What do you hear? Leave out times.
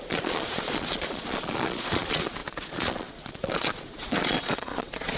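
Irregular crunching and knocking on snow and ice.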